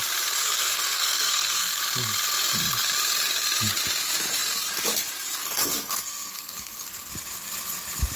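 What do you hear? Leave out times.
Battery-powered Thomas & Friends toy train motors whirring, their wheels rattling on plastic track as the engines push against each other, with a few loud clattering knocks along the way.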